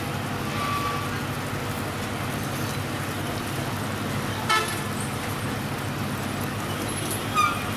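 Steady low drone of heavy vehicle engines, with short horn toots now and then, the sharpest about four and a half seconds in.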